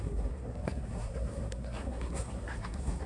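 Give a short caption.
Beagle puppy panting while it tugs at a sandal, with short scuffs and clicks from the sandal straps and handling over a low rumble.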